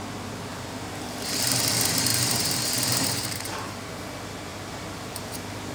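Sewing machine running in one short burst of stitching, about two seconds long and starting about a second in, as it sews the folded hem of a trouser leg. A steady low hum runs throughout.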